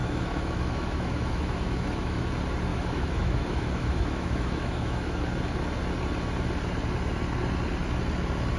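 Rheem heat pump's outdoor unit running in cooling: a steady low hum from the compressor under the even rush of the condenser fan.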